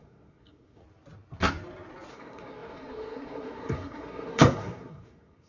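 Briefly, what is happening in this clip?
A microwave oven hums while its door stands open, and the hum stops each time the door is snapped shut. There are three sharp door clicks.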